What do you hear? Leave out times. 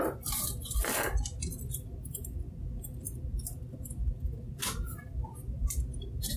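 Blue plastic pry tool clicking and scraping against the plastic case and circuit board of an opened power bank as the board is levered out. Scattered sharp clicks.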